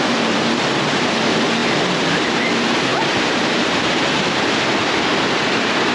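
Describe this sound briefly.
Surf on a sandy beach: a steady, unbroken rush of waves washing ashore, with faint voices underneath.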